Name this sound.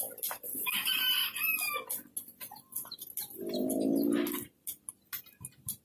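rooster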